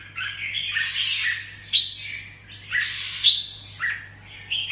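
Caged red-whiskered bulbul calling: a run of short chirps with two longer, harsh, rasping notes about a second and three seconds in.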